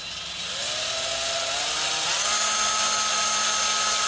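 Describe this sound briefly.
Power drill with a 4 mm bit drilling through a plastic number plate to widen the hole for the screw.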